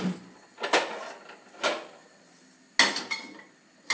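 Pots and pans knocking on a gas hob as a frying pan is set on the burner: about five separate sharp knocks of metal cookware, the last near the end with a short metallic ring.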